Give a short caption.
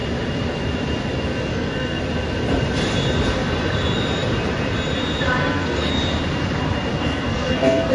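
Steady rumble and rolling noise inside a Mumbai Metro MRS-1 train car (BEML-built, with Hitachi SiC inverters and permanent-magnet motors).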